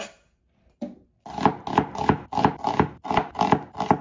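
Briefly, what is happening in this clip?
Kitchen knife cutting an onion on a plastic cutting board: a string of slicing strokes.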